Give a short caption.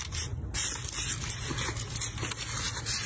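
Close-miked paper, kraft envelope and cardboard being handled: continuous rustling, crinkling and scraping with many small sharp crackles, over a steady low rumble.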